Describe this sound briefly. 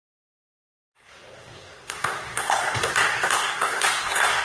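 Table tennis ball in a fast rally: quick, regular clicks of the ball striking the bats and bouncing on the table.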